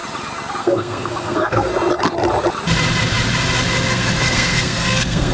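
Bandsaw running and cutting through a red oak board, a steady machine noise of motor and blade in the wood. The sound changes about two and a half seconds in, becoming denser with a low hum.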